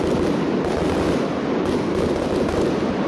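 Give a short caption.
Professional display fireworks firing a rapid, unbroken barrage of aerial bursts: dense overlapping bangs and crackle with no pause between shots.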